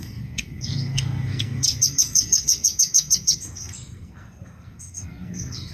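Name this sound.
nuthatch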